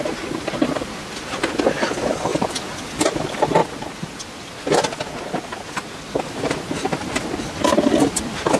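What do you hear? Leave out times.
Sheet-metal lid being fitted onto a rack-mount UPS chassis and fastened with a screwdriver: scattered light metal clicks, taps and scrapes at irregular intervals.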